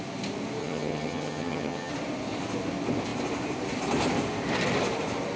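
Škoda 32Tr SOR trolleybus under way, heard from inside: steady rolling noise with rattles and a couple of knocks a little past halfway. The electric traction drive whines, rising in pitch about half a second in, and several whine tones fall together near the end as it slows.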